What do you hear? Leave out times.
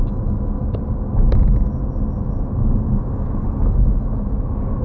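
Car driving, heard from inside the cabin: a steady low rumble of road and engine noise.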